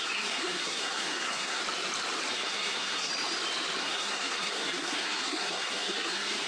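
Small rocky mountain creek flowing, a steady, gentle rush and trickle of water.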